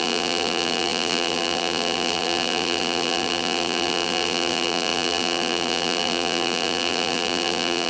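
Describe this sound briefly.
Standard 8 film projector running, a steady mechanical whir with no change in speed or level.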